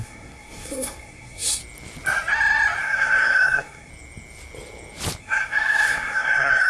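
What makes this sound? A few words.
rooster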